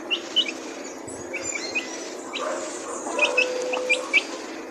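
Young chicks peeping while they feed: short high chirps, about a dozen, scattered unevenly, with a small cluster in the second half.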